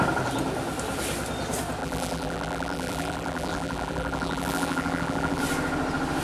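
A motor running steadily with a fast, even pulse, with short hisses now and then.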